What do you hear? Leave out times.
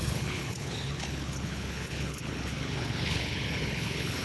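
Steady low hum of a vehicle engine running, mixed with street traffic noise.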